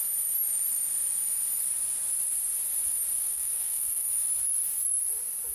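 A woman's long, steady 'sss' hiss, a snake-breath exhale in a yoga breathing exercise, held until she runs out of breath; it stops near the end.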